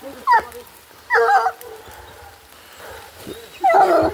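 Hunting dogs barking and yelping in short, spaced bursts, with the loudest cluster near the end.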